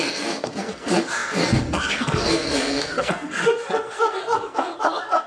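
Men's muffled groans, vocal noises and laughter, made with a large lollipop held in the mouth, reacting to the burn of the super-hot pepper candy.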